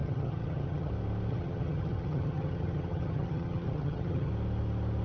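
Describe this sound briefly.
Honda X-ADV 750's parallel-twin engine with a stock muffler and an Akrapovic header, heard onboard while riding: a steady cruising drone with wind rush.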